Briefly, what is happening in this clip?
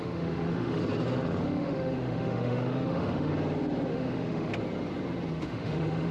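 Cummins V8-555 "Triple Nickel" diesel of a 1972 Brockway 358 truck running under load, heard from inside the cab while driving. The revs rise and fall several times.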